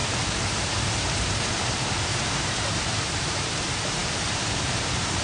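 Steady rain falling on foliage and lawn ahead of a thunderstorm, an even hiss with no single drops or claps standing out.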